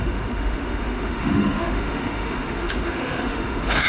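Steady rumbling background noise, like an idling vehicle engine, with a faint voice about one and a half seconds in and a brief click near the three-second mark.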